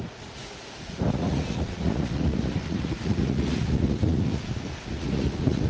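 Wind buffeting the microphone: uneven, gusting low noise that comes in strongly about a second in and keeps on, with some leaf rustle.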